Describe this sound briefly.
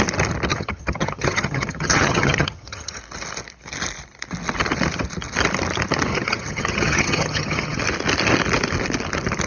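A plastic bag of almonds crinkling and rustling as it is handled right against the phone's microphone.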